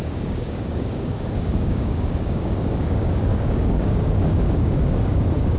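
Wind buffeting an outdoor camera's microphone: a loud, steady low rumble with no distinct tones, swelling a little louder about halfway through.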